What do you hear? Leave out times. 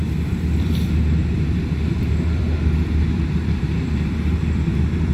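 Combine harvester working a field some way off: a steady low engine and threshing drone.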